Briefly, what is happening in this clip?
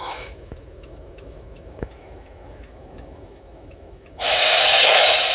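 Fire-department two-way radio traffic.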